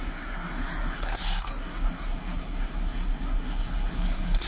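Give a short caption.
Small spinning fishing reel turned in three short bursts, a whirring mechanical ratchet-like sound each time, as line is taken in while working a light metal jig for horse mackerel. A steady low background of wind and water lies beneath.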